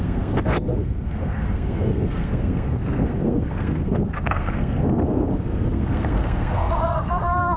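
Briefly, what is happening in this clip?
Wind buffeting the microphone of a mountain biker's camera during a fast descent on a dirt trail, with scattered knocks and rattles from the bike running over bumps.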